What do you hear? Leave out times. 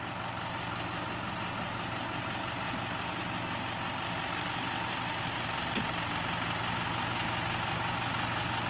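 Truck engine idling steadily, with a few short sharp knocks.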